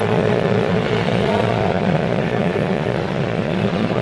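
Steady background noise of a large hall picked up by the stage microphone: a low electrical hum with a faint murmur of distant voices.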